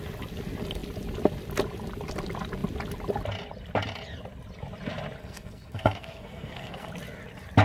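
Goat meat and its liquid bubbling and sloshing in a large aluminium pot as a long wooden paddle stirs it, the water nearly boiled away before the meat starts to fry. A few sharp knocks stand out, about one and a half, three and a half, five and a half and seven and a half seconds in.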